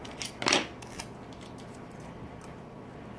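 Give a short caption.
Catalog paper and clear tape being handled while a small packet is wrapped: scattered small clicks and rustles.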